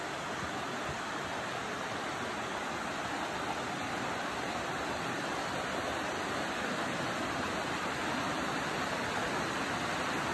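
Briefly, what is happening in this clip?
Creek water rushing over rock cascades and small falls, a steady rushing that grows gradually louder.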